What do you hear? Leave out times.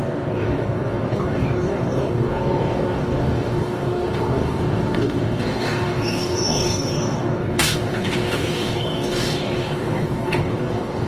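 Cabin sound of a Toyohashi Railroad 780-series tram as it slows to a stop and stands there: a steady hum and low rumble, with a few sharp clicks and knocks.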